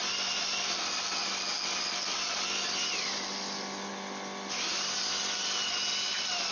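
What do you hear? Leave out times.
Corded electric chainsaw running under load, its chain cutting through a thick wooden table-top slab with a steady motor hum.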